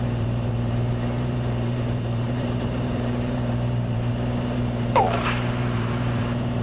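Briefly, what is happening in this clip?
Cessna 182's piston engine and propeller droning steadily in cruise-climb, heard inside the cabin.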